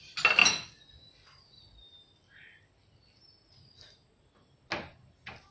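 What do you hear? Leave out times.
Kitchen utensils clinking and knocking against a dish and a stainless steel frying pan.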